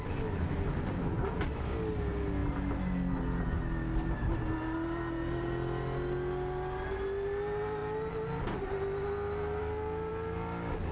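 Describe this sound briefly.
A V8 touring car's race engine at full power, heard from inside the cockpit. It revs up through the gears with a sharp drop in pitch at each upshift.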